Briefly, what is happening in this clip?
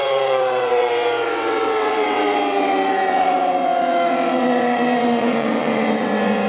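Federal Signal SD-10 and Model 2 outdoor warning sirens sounding together in a short steady alert test.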